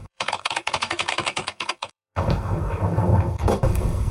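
A loud run of rapid, crisp clicks lasting nearly two seconds, with dead silence on either side of it. After that comes softer, irregular crunching as a cat chews dry kibble from a bowl.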